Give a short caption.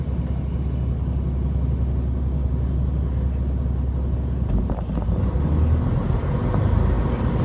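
A local train's cabin as it pulls away from a station and gathers speed.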